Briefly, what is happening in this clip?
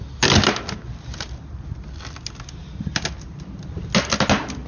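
Ice breaking: irregular sharp cracks and snaps, some single and some in quick crackling clusters.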